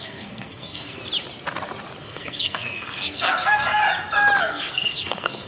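A rooster crows once, starting about three seconds in and lasting about a second and a half, over the steady chirping of small birds.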